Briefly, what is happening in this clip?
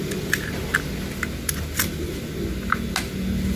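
Small metal carburetor parts being handled and fitted back together by hand: scattered light clicks, taps and clinks.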